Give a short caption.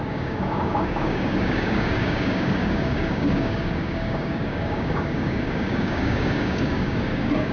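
Strong typhoon wind blowing in steady gusts, surging louder now and then.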